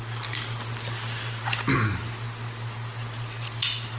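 Small metal items handled with faint clicks and rustles, then one sharp, loud click near the end as the blade of a Kershaw Junkyard Dog folding knife snaps open. A steady low hum lies underneath.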